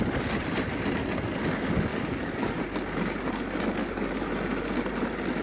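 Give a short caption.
Makeshift wooden-plank sled towed behind a car over bare asphalt: a loud, continuous scraping rumble of the boards and dragging shoe soles on the road, with the car's engine running underneath.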